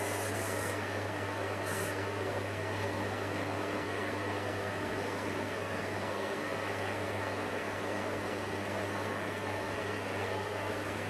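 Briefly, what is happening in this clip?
Electrolux EWF 16589 W front-loading washing machine running with a steady hum while water runs into the drum.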